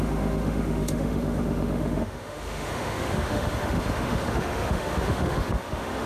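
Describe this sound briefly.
Peterbilt semi truck's diesel engine running steadily as the truck drives.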